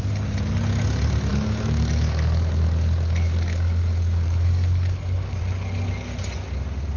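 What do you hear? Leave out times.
Farm tractor's diesel engine running steadily under load as it works a front-mounted blade through loose earth.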